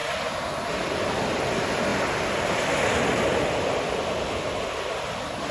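Ocean surf breaking and washing up the beach: a steady rush that swells to a peak about halfway through and eases near the end.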